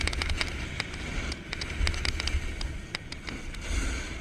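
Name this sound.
snowboard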